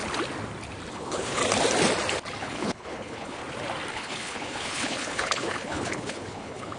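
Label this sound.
waves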